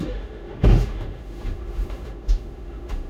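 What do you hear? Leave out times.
Kitchen handling noises: a few separate knocks and clunks as things are picked up and set down.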